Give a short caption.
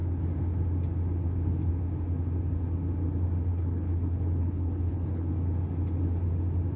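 A vehicle on the move.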